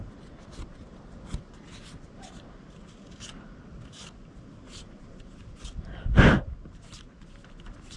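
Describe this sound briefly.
Handling sounds of cleaning a pistol's parts by hand: cloth rubbing and many small clicks and taps of the metal parts.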